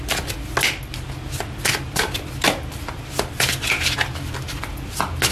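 A deck of tarot cards being shuffled by hand, packets of cards slapping and clicking against the deck in an irregular string of soft snaps, a few each second.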